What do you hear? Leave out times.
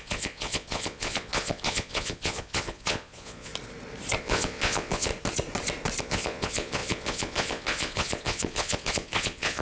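A deck of Lenormand cards being shuffled by hand: quick papery clicks and slaps of card on card in long runs.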